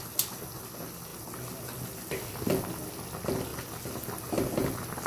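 Pot of chicken tinola soup at a rolling boil: steady low bubbling, with a few soft splashes and light clicks as a wooden spatula is stirred through the broth.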